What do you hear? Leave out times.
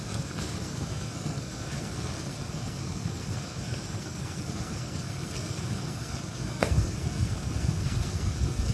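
Irrigation water running and splashing through a ditch, under a low rumble of wind on the microphone, with a few sharp knocks from a spade working in the wet soil.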